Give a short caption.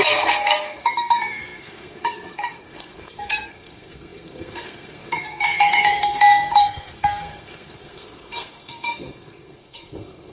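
A metal bell (cencerro) on a sheep clanking in irregular bursts as the animal moves, with short pauses between bursts.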